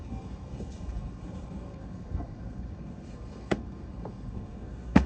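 Plastic seatback tray table on a Shinkansen seat being lowered and tilted, giving a few sharp clicks, the loudest near the end, over the steady low rumble of the train.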